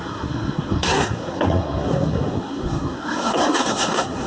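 A handheld phone's microphone being bumped and rubbed while walking. There is a loud scuff about a second in, a smaller one just after, and a run of small scrapes and clicks near the end.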